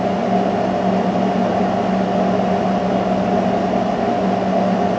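Steady background hum with a faint hiss, unchanging, in a small room.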